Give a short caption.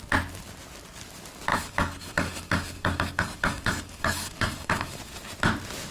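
Chalk tapping on a blackboard as symbols are written.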